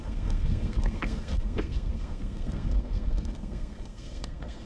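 Wind buffeting the camera microphone on a moving mountain bike, with a steady low rumble and tyre noise on the dirt trail, and scattered sharp clicks and rattles from the bike passing over the trail surface.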